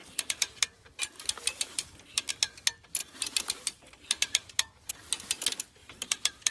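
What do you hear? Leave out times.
Hand-operated cable come-along winch being ratcheted.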